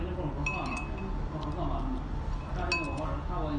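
Two light clinks of tableware, each with a short clear ring at the same pitch, about two seconds apart.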